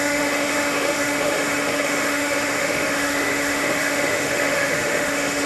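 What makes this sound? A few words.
hair dryer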